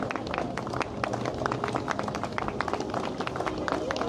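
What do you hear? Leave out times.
Marching footsteps of a parade column passing, mixed with spectators clapping in dense quick claps and crowd voices.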